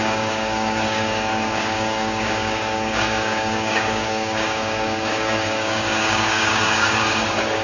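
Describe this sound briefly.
Steady electrical hum of several tones.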